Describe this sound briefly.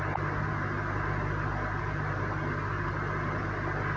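Steady low electrical hum and hiss.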